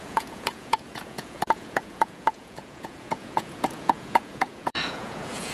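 Wooden pestle knocking into a small wooden mortar in a steady pounding rhythm, about three to four sharp knocks a second. The knocks stop about four and a half seconds in and give way to a steady hiss.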